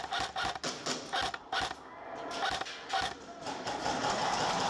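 Airsoft guns firing single shots at an uneven pace, sharp snapping cracks in a hard-walled indoor arena, followed by a faster run of fainter clicks in the last second and a half.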